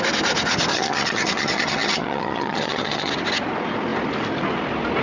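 Sandpaper rubbed by hand along the edge of a layered wooden meat-cleaver handle: fast, scratchy sanding for about two seconds, a short pause, another brief burst, then it stops.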